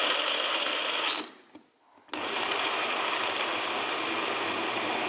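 Small press-down blender running in two short pulses, chopping frozen aronia berries with a splash of vodka in its cup. The first pulse stops about one and a half seconds in; the second starts about a second later and carries on.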